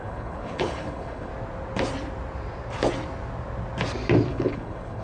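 Kitchen knife slicing a potato thin on a plastic cutting board, each cut ending in a sharp tap on the board, about once a second, with two taps close together a little past three and a half seconds in.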